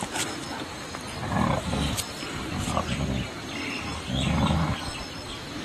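Bhotiya dog growling low in three short bouts, about one, two and a half and four seconds in.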